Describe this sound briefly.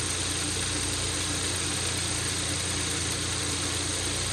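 Hyundai Veloster's 1.6-litre turbocharged direct-injection four-cylinder idling steadily.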